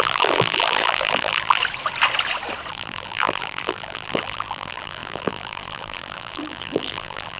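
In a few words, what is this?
footsteps in water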